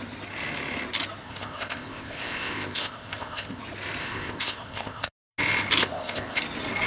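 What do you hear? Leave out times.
FOXSEW automatic button feeder working with an industrial button sewing machine: the vibratory bowl feeder hums steadily.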